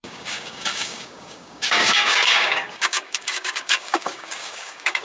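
Metal clinks, knocks and rattles of the sheet-metal casing ring around a millstone and tools being handled and fitted, with a louder scraping rattle about one and a half seconds in.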